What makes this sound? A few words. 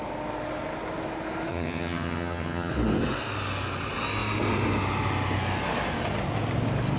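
SUV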